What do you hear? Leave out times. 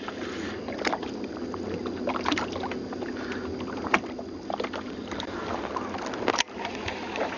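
Small waves lapping and slapping against a bass boat's hull over a low steady hum, broken by several sharp knocks.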